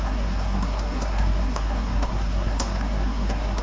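Computer keyboard being typed on: a loose, uneven series of faint key clicks over a low steady hum.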